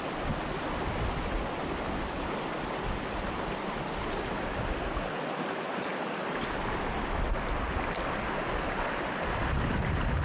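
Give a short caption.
Steady rush of running creek water, with occasional low wind buffets on the microphone.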